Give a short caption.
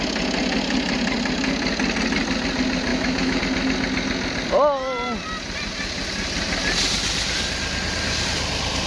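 Farm tractor's diesel engine running with a steady, even beat as it hauls a heavily loaded trolley down a dirt mound.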